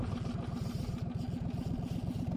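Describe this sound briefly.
Small wooden boat's engine running steadily under way, with a rapid, even low pulsing.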